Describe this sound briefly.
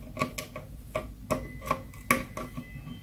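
Flat pliers clicking against a split pin as its legs are folded back on a propeller pitch-link axle.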